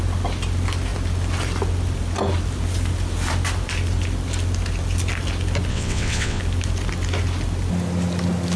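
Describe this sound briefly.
Wet rice paper being handled and peeled off a wooden board by hand: scattered faint taps and clicks.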